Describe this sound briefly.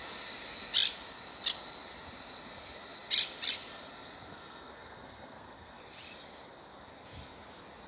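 Frecciarossa high-speed train's running noise fading away as it recedes. Over it come short, sharp bird chirps.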